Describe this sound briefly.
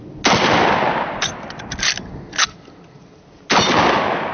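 Chiappa 1887 Mare's Leg lever-action 12-gauge shotgun firing.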